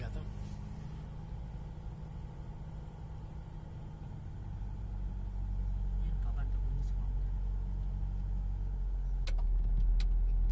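Engine and road noise inside a moving car's cabin: a steady low rumble that grows louder over the last couple of seconds.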